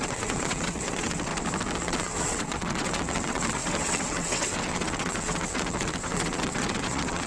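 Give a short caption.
Steady rush of wind buffeting the microphone over the low rumble of a moving vehicle, without let-up.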